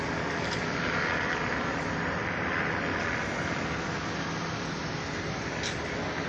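Steady vehicle noise, a continuous engine-like rumble with a low hum and a slight swell a second or two in.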